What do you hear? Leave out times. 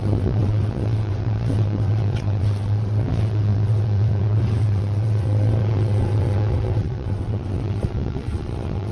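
Rigid inflatable boat's engine running at speed with a steady low drone, with wind buffeting the microphone and the rush of churned water from the wake.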